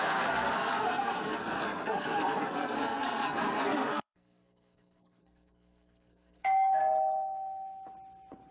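Sitcom studio audience laughing, cut off suddenly about four seconds in. After a short near-silent gap, an apartment doorbell rings a two-note ding-dong chime, a higher note then a lower one, fading out over a couple of seconds.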